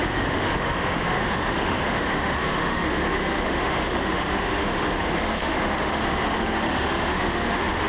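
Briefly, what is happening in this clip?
Racing kart engine at speed, its pitch climbing along each straight and dropping back for the corners several times over, above a steady low rumble.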